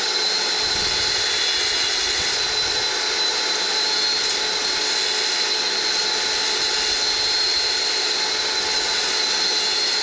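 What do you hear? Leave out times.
Wet tile saw running with a steady high whine as its diamond blade cuts through a patterned backsplash tile pushed along the sliding table.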